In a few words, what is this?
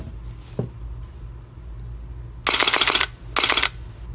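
camera shutter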